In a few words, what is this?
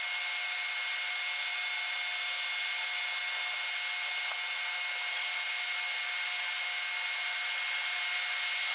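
ambient noise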